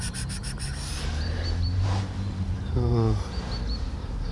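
A low steady hum, then about three seconds in one short wavering trill-like call close to the microphone. Faint high chirps come in quick threes every couple of seconds.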